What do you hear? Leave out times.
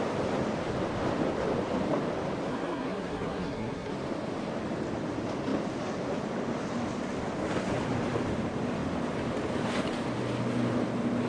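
Waves breaking and churning, with wind buffeting the microphone.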